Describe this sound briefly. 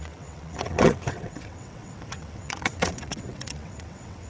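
Handling noise close to the microphone: scattered clicks, knocks and rustles.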